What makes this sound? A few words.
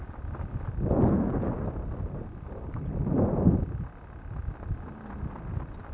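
wind and water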